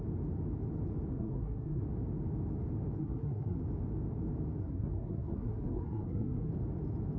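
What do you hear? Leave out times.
Steady cabin noise inside an Airbus A220-300 in flight: the even drone of its Pratt & Whitney geared turbofan engines and the airflow over the fuselage, heaviest in the low range and unchanging throughout.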